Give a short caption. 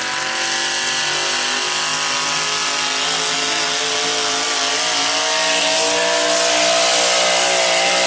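Modified 4x4 pulling truck's engine running hard under load as it drags the pulling sled, its pitch climbing slowly and getting louder.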